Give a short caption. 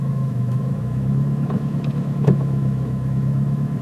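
Turbocharged Nissan Micra engine idling roughly, heard from inside the cabin; the uploader says this rough idle sometimes cuts out when braking.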